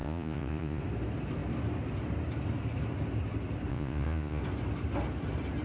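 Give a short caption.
Park toy train running along its track, a steady low engine and wheel rumble heard from inside its open passenger carriage.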